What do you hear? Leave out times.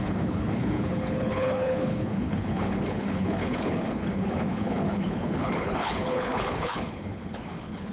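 Vintage electric tram running along street track, heard from on board: a steady rumble of wheels and running gear, with a few short clicks and faint brief squeals from the rails.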